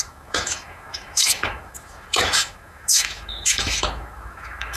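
Tennis ball being struck by racquets and bouncing on a hard court during a rally: a series of short, sharp pops spaced irregularly, about six in all.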